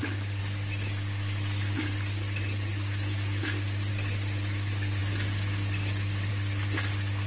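A steady low hum under an even hiss, with four sharp knocks spaced one to a few seconds apart.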